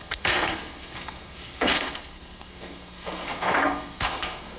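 Hand-tool woodworking at a workbench: a few sharp knocks, two short scraping strokes and two more knocks near the end.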